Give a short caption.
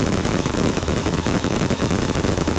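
Fireworks display going off continuously: dense crackling and popping from many shells, comets and fountains at once.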